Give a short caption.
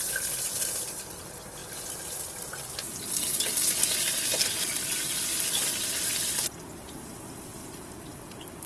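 Pulao being cooked in a pot.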